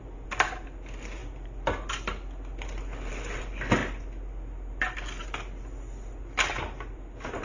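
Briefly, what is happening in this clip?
Kitchen handling sounds around a pot: scattered sharp clicks and knocks at irregular intervals, a few of them louder, over a steady low hum and hiss.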